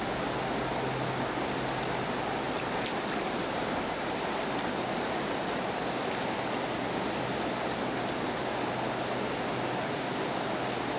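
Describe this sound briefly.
River water rushing steadily through a shallow riffle.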